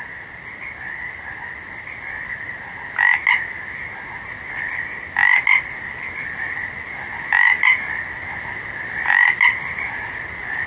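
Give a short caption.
Frogs calling.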